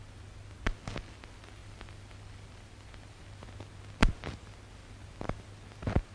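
The empty soundtrack of a silent newsreel: a faint steady hiss and low hum, broken by a handful of sharp clicks, the loudest about halfway through.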